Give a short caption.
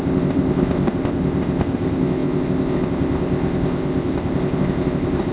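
Steady cabin noise of a Ryanair Boeing 737 climbing after takeoff: jet engines and airflow heard through the fuselage as an even, low rumble.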